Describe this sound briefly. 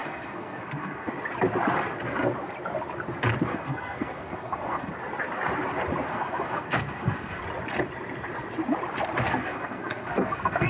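Water lapping and slapping against the hull of a small fishing boat on open sea, with irregular knocks and clatter from the boat and gear. There is some wind on the microphone.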